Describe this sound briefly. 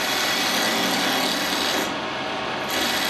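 A trim router cutting a long wooden rod as it spins on a wood lathe, making a steady high motor whine over the hiss of cutting. The sound changes abruptly several times.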